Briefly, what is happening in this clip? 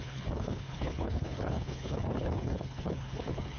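Motorboat engine running at a steady low hum, with wind buffeting the microphone in irregular gusts as the boat moves.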